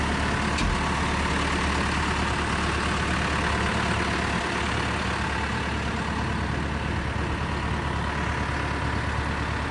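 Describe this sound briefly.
Diesel engine of an articulated dump truck idling steadily.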